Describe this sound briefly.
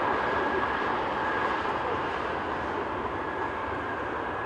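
Airbus A380's four Rolls-Royce Trent 900 turbofans running at taxi power as the airliner rolls along the taxiway: a steady jet whine with two high, steady tones over a continuous rush.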